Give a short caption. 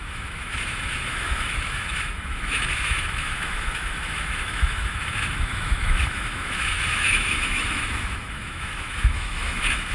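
Skis hissing and scraping over groomed snow.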